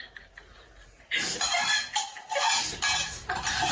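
Metal spoon scraping and clinking against a steel pot and plates as chutney is ladled out. It comes in repeated bursts from about a second in.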